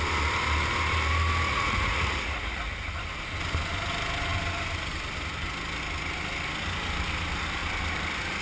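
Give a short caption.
Rental go-kart engine running at speed on an indoor track, heard from on board the kart.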